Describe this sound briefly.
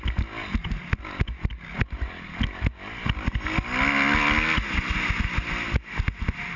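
Motocross bike engine revving up and down as it is ridden hard over a dirt track, its pitch climbing and falling with the throttle. Frequent knocks and thumps from the bumps run throughout.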